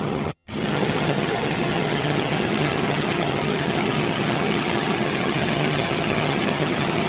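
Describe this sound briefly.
Waterfall's rushing water, a steady dense rush.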